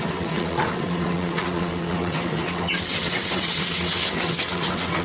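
Water splashing and spattering onto a hard surface, starting suddenly about three seconds in, over a low steady hum.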